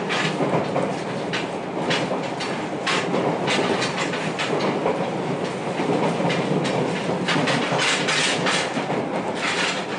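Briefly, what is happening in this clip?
Running noise heard inside the motor car of a JR Kyushu 303 series electric train: a steady rumble of wheels on rail with a faint steady hum from the drive.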